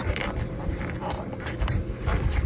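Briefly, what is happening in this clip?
Handling noise of a card being lifted out of a lined presentation box: soft scraping and rustling, with a few light taps and clicks.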